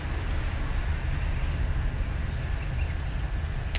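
Distant train approaching along the line: a steady low rumble, with a thin, steady high-pitched insect tone over it and a single brief tick near the end.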